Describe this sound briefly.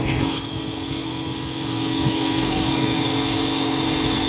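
High-speed dental handpiece (air-turbine drill) running with water spray as it cuts on a tooth, likely preparing teeth for porcelain crowns. It gives a steady high whine and hiss over a steady low hum.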